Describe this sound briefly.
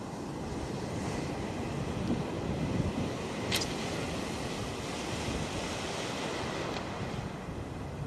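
Breaking surf washing and rushing close by, with wind buffeting the microphone.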